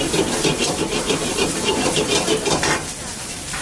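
Noodles stir-fried in a hot pan, sizzling under rapid scraping and clinking strokes of a metal spatula. The stirring eases off about three seconds in.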